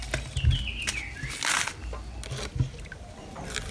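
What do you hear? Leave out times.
Green chillies being sliced by hand against an upright fixed blade: scattered crunching cuts and light knocks.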